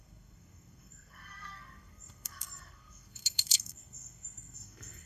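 A raven calling twice, two drawn-out arching caws about a second apart. A short cluster of sharp clicks follows about three seconds in.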